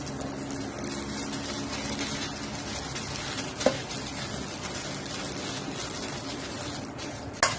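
Plastic-gloved hands spreading and pressing sticky seasoned rice onto a sheet of dried seaweed (gim), giving a steady soft crackle of glove plastic and rice. There is a short click about halfway and a sharper one near the end.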